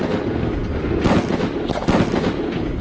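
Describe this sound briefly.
A multi-charge bamboo gunpowder device going off in a rapid, continuous string of small cracks like a string of firecrackers, its charges fused to fire one after another rather than all at once.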